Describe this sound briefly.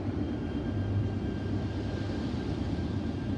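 E3-series Toreiyu Tsubasa mini-shinkansen train pulling out slowly along the platform.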